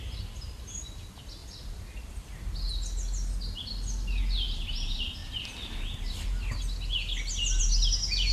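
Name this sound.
birds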